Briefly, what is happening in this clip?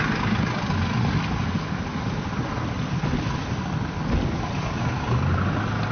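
Small wooden ferry boat's engine running.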